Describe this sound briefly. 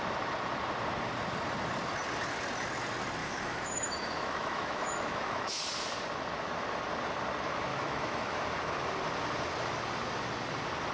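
Fire truck's diesel engine running in the firehouse bay.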